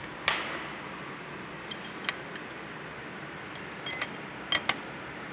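Steel Allen key clinking against the bolts and cast-iron cross slide of a lathe as the bolts are tightened: a sharp click about half a second in, then a few lighter, ringing metallic clinks, two close together about four and a half seconds in, over a steady background hiss.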